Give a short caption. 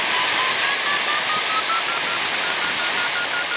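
Rushing wind on the microphone during a winch-towed paraglider climb. Over it a paragliding variometer sounds: a tone that slides slowly up and down in pitch and turns into rapid beeps at its higher pitch.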